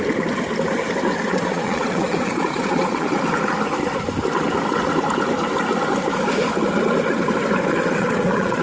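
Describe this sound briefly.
Running water rushing steadily, a continuous even noise.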